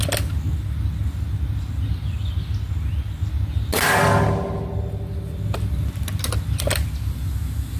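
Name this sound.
air rifle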